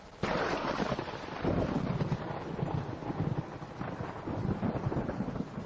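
Thunderstorm sound: steady rain, then a sudden crack of thunder about half a second in that turns into a long rumble.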